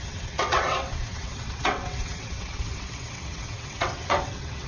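Metal tongs clacking and scraping on a steel flat-top griddle as green beans are gathered off it: about six sharp strikes. A steady low sizzle from the hot griddle lies under them.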